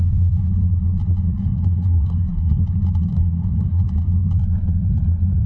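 Wind rumbling on the microphone of a camera carried on a moving bicycle, with faint, rapid rattling clicks from the ride throughout.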